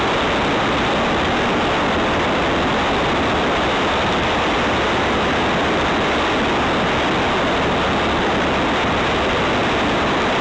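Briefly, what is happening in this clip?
Yamaha XTZ 750 Super Ténéré parallel-twin motorcycle running steadily on a gravel track, its engine and rushing air merged into a constant, loud, distorted noise.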